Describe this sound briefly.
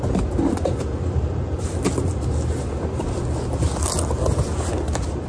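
Steady low hum with light handling noises from objects being moved about.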